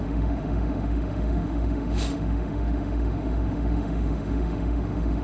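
Steady low rumble and hum of room background noise, with one brief soft hiss about one and a half seconds in.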